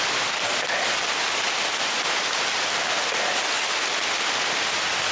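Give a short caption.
Steady, even hiss of outdoor ambience.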